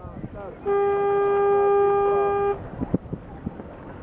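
A horn sounds once, a single steady blast of just under two seconds starting about a second in, taken here as the start signal of a sailing race. Voices are heard around it.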